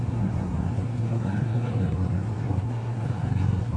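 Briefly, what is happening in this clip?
A steady low engine-like hum, with faint voices in the background.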